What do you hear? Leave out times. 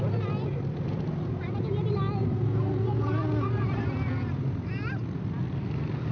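Auto-rickshaw engine running steadily with road noise while riding in traffic, a continuous low drone.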